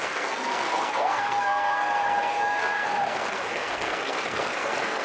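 Audience clapping steadily, with a long held cheer over the clapping for about two seconds near the middle.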